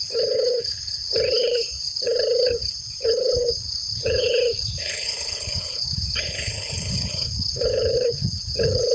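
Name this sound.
animal call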